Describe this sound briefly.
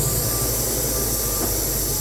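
Caterpillar crawler dozer's diesel engine running steadily under load as its steel tracks crawl up onto a lowboy trailer deck, the engine note swelling and easing several times.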